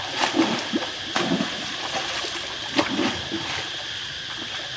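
Soft water splashes and sloshing from macaques swimming in a pool: a few small splashes in the first three seconds, over a steady high hum.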